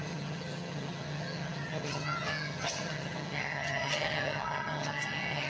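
Children's voices chattering and calling in the background, growing louder and higher about two-thirds of the way in, over a steady low hum. A few sharp clicks come near the middle and toward the end.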